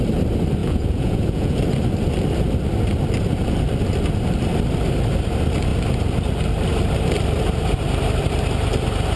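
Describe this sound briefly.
Ultralight trike's engine and propeller running steadily with wind rushing over the microphone on the landing approach.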